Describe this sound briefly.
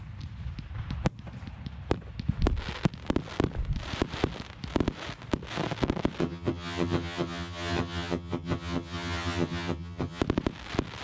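Professional 1.3G fireworks shells firing from mortar racks and bursting, heard from close to the racks. Two sharp bangs come first.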